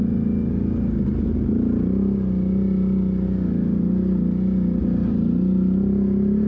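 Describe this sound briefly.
ATV engine running under changing throttle on a rough dirt trail, its pitch rising and falling as the quad speeds up and eases off.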